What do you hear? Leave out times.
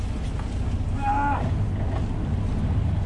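Sportfishing boat's engines running steadily under way, a constant low rumble mixed with water rushing at the stern and wind on the microphone.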